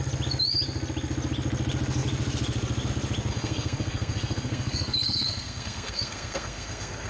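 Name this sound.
engine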